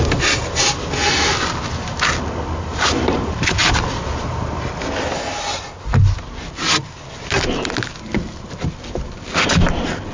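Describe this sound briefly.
Scattered knocks, clicks and scraping as a person climbs a ladder up through an attic hatch and shifts about on the wooden attic boards.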